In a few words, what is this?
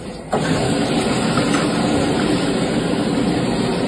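water tap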